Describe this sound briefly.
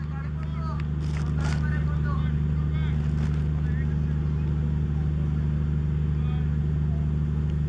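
Steady low machine hum that holds unchanged throughout.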